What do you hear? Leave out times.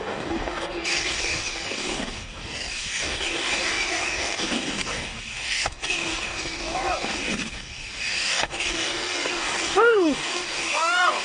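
A dirt jump bike rolling over a packed-dirt jump line: tyres on dirt and wind rush, with a steady hum that breaks off a few times.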